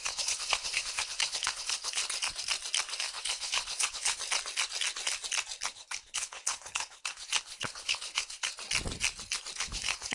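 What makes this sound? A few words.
cocktail shaker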